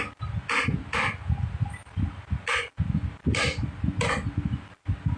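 Computer keyboard keys being pressed about six times at irregular intervals, each a short sharp click, as the entry fields are advanced.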